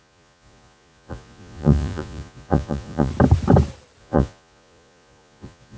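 A quick, irregular run of short knocks and thumps, bunched from about one and a half to four and a half seconds in, with a few faint ticks near the end.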